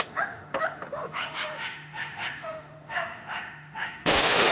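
Hunting dogs barking and yelping in quick succession, then a rifle shot with a long echoing tail near the end.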